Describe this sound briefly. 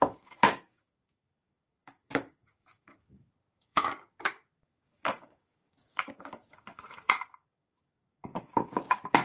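Hand-peeling hard-boiled eggs: scattered short clusters of sharp clicks and crackles of eggshell breaking away, with light knocks on the table and cutting board.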